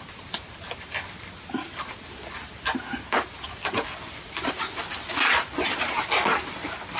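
Leather belt being handled and buckled on: faint rustling of stiff leather with scattered clicks of a metal buckle, a sharp click about three seconds in and the loudest click about six seconds in.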